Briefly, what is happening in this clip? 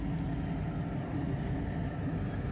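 Diesel switcher locomotive's engine running steadily as it rolls along the track, slowly fading as it moves away.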